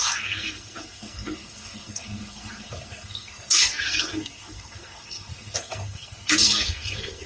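Pakoras deep-frying in a kadai of hot oil, a steady low sizzle as a metal skimmer stirs them. Three sudden louder bursts of sizzle and scraping come at the start, about three and a half seconds in, and late on, each dying away within about half a second.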